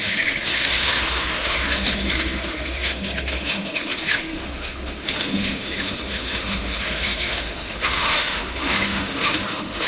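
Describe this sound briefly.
Light metallic clinking and rattling of aluminium tubes and fins handled on a heat-exchanger core builder, over a steady machine hum.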